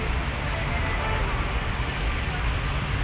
Fountains at Krynica-Zdrój, Polska - (648 BI) walk around fountains and further
Walk around fountains and further down the park.
Recorded with DPA 4560 on Sound Devices MixPre6 II.